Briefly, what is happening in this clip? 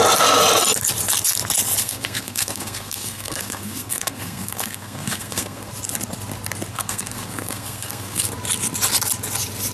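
Crinkling and rustling of a small foil-lined gum wrapper as it is pulled out, unwrapped and folded by hand, with scattered sharp clicks. About half way through there is a longer stretch of dense crinkling.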